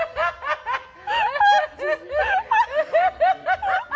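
High-pitched laughter: a rapid run of short laughs, about three to four a second.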